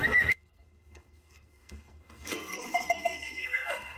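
A cockatiel calls with a short, steady high call that cuts off sharply about half a second in. After a silent gap of about two seconds, faint short sounds begin.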